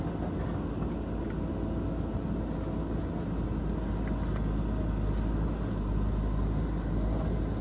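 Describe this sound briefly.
JCB 3DX backhoe loader's diesel engine running steadily as the backhoe digs into rocky soil.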